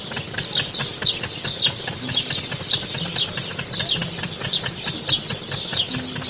Unnamed Road, Sudan - water pumps along the river Nile-
During a picknick i heared these water pumps struggling to keep Sudan fertile.
ولاية الخرطوم, السودان al-Sūdān, April 1987